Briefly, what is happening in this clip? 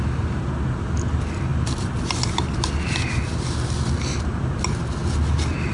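Metal spoon scooping shaved ice in a glass bowl: scraping through the ice, with a few sharp clinks of the spoon against the glass.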